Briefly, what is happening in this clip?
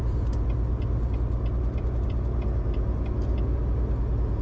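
Volvo semi truck's diesel engine and road noise while driving at a steady pace, a constant low drone.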